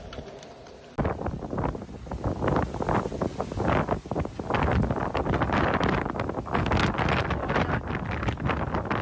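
Heavy wind buffeting a phone microphone, starting abruptly about a second in and staying loud and gusty.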